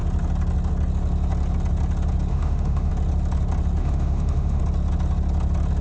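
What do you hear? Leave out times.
A 35 Hz test tone played loud through a car audio system's subwoofers at about 2,500 watts: a steady deep bass drone. A loose 6x9 speaker rattles along with it.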